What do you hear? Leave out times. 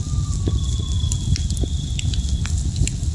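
Wood campfire crackling faintly.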